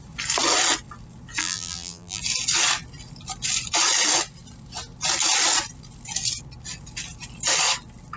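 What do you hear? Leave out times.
Tissue paper being torn by hand into pieces: a dozen or so short rips and rustles at irregular intervals.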